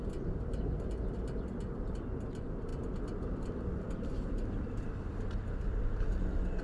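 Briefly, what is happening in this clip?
Harley-Davidson Shovelhead V-twin engine of a 1983 FLH80 idling steadily, with a light regular ticking over its low running note.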